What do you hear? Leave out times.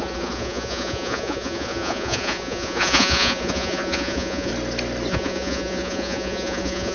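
Air-driven aquarium sponge filter bubbling and trickling steadily as air lifts water up its tube, over a steady low hum.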